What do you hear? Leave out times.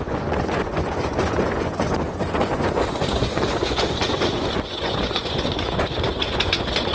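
English Electric Class 40 diesel locomotive under way, its 16-cylinder English Electric engine running with a steady rumble of engine and wheels.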